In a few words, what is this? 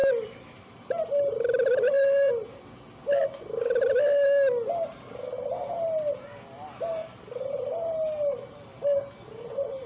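dove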